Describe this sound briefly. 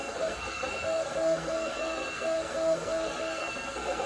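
Two Trees Sapphire Plus CoreXY 3D printer printing at 130 mm/s: its stepper motors sing in pitched tones that jump and change with each move, over a constant high whine.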